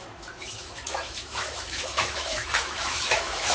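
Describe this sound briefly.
Bathwater splashing and sloshing as a Shiba Inu dog paddles in a tub.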